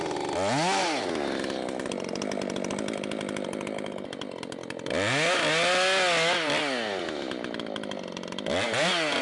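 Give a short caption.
Two-stroke chainsaw with a freshly sharpened chain being run in a test cut; the engine pitch rises and falls about half a dozen times as the throttle is opened and eased off.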